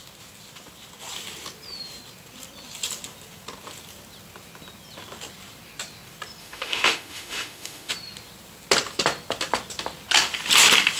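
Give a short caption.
Graco Modes 3 Lite DLX stroller being handled: scattered plastic and metal clicks and knocks as the seat is unlatched and lifted off the frame, with fabric rustling.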